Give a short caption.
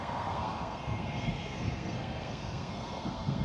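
Light twin-engine propeller airplane landing and rolling out on the runway: a continuous engine drone that swells and fades in loudness several times.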